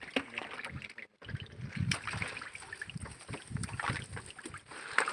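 Fishing net being handled in the bottom of a small boat as fish are picked out of it: irregular rustling with light, scattered taps and knocks against the boat.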